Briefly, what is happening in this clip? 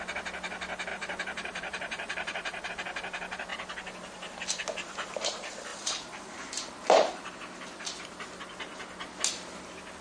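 A corgi panting rapidly.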